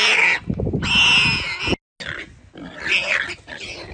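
Warthog squealing in distress while a leopard holds it down: two long, loud, wavering high-pitched squeals. The sound cuts out briefly about two seconds in, and quieter, broken squeals follow.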